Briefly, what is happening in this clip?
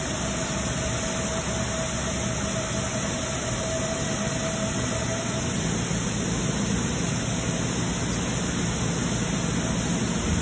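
Mark VII soft-touch automatic car wash running: water spraying over a car in the bay.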